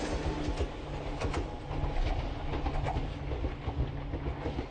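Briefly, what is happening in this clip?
Toyama Chiho Railway 14760-series electric train approaching and passing close by. Its wheels click over the rail joints most densely as it goes past, with a steady motor hum under the clicking that lingers as it moves away.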